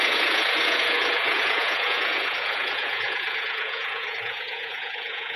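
Massey Ferguson 241 tractor's three-cylinder diesel engine running as the tractor drives away with its trailer, the sound fading steadily as it recedes.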